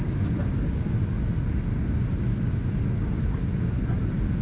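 Steady low rumble of a Boeing 737-800 in flight, its CFM56 jet engines and the rushing air heard from inside the passenger cabin, seated over the wing.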